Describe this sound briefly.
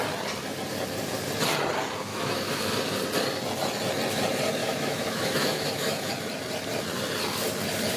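Handheld gas blowtorch burning with a steady hiss as it is played over a plucked partridge to singe off the last of the down and feathers.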